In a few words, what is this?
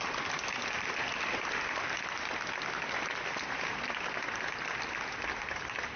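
applause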